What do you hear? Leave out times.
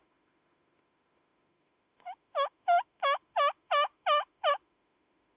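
Turkey yelping.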